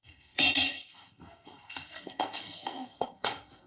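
A metal spoon clinking and tapping against dishes while spices are added, a sharp double clink about half a second in, then a few lighter knocks.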